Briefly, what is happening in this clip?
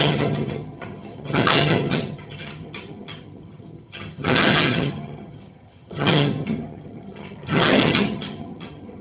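Homemade rotisserie hoist lifting the steel rear bed off a 1966 Ford Bronco, with metal clicks, creaks and scraping.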